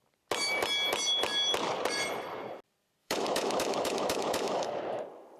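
Pistol fired in two quick strings of rapid shots, the first with a metallic ringing running through it, the second fading out at the end.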